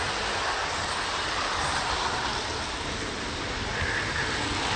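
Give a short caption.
Model train running along its track, heard from a camera riding on one of its wagons.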